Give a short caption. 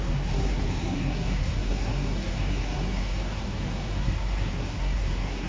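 Heavy truck pulling a long flatbed trailer as it drives slowly away, its engine running steadily with a low hum.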